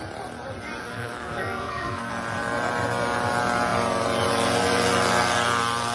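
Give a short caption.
Small mini-motorbike engines running, their pitch wavering up and down with the throttle.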